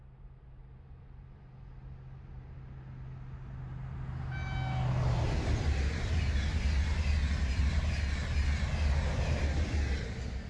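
TGV Océane double-deck high-speed train approaching and passing at speed. A growing rumble is followed about four and a half seconds in by a short horn toot, then a loud rush of wheels and air for about five seconds that fades near the end.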